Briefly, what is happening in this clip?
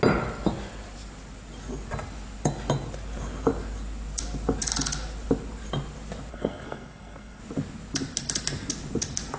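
Steel parallel bars set down and shifted on a wooden bench, with runs of rapid clicking from a micrometer's ratchet stop as it is turned onto the bars.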